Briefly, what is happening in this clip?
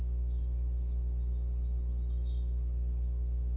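Steady, loud electrical hum: a low drone with many evenly spaced overtones, unchanging throughout, with faint scattered high chirps above it.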